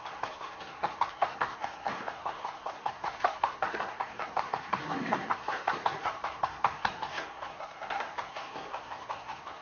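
A paintbrush dabbing acrylic paint onto a canvas to stipple texture: a fast, even run of soft taps, several a second.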